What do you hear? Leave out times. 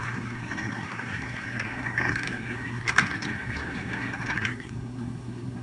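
N scale model train running on the layout.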